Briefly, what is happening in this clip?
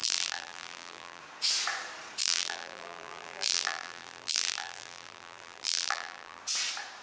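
Pneumatic cap-crimping machine cycling over and over, its air cylinder venting with a sharp hiss of compressed air at each stroke.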